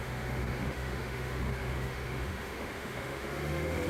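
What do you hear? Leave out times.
Engine and road noise from a moving vehicle driving along a road, with passing traffic.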